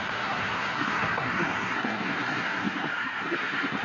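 Jet airliner climbing away after takeoff, its engines a steady rushing noise.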